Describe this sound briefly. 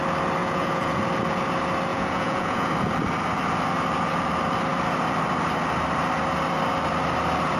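Fire brigade turntable ladder truck's engine running steadily, driving the ladder's hydraulics as the ladder and its cage are lowered.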